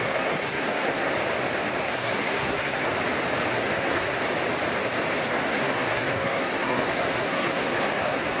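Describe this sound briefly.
Steady rain falling on wet paving, a constant even hiss of drops splashing into shallow puddles.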